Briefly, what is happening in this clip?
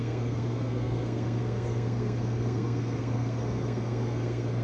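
A steady low hum under a faint even hiss, unchanging throughout.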